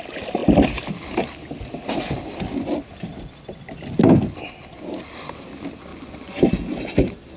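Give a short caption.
Handling noise from someone moving and working with gear in a plastic fishing kayak.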